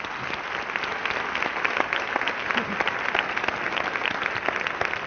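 A large audience applauding steadily, a dense mass of many hands clapping.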